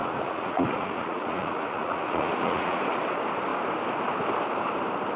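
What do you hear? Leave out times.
Whitewater rapids rushing steadily and loudly, heard up close from a kayaker's helmet camera, with a few sharp knocks.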